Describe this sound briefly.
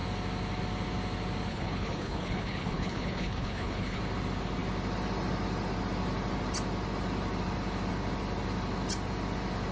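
Steady mechanical drone of a running engine, holding the same pitch throughout.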